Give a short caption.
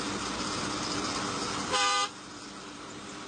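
Steady engine and road noise of a moving truck.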